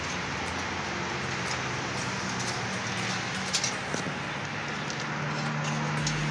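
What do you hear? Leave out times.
A steady motor rumble, with a few sharp clicks as pliers twist steel tie wire around rebar.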